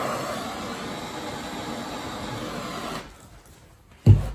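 A handheld electric blower runs steadily, fading slightly, then cuts off abruptly about three seconds in. About a second later comes a sharp low thump, the loudest sound, followed by a smaller knock.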